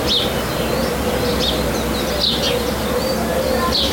Chemin des Sablons, La Rochelle, France - long 30 neighborhood sound sequence
long neighborhood sound sequence at 10 a.m.
Calm of covid19
ORTF DPA4022 + Rycotte + Mix 2000 AETA = Edirol R4Pro
Nouvelle-Aquitaine, France métropolitaine, France, April 2020